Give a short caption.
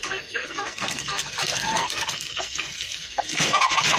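Chickens clucking and calling.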